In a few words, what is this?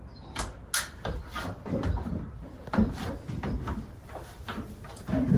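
staple gun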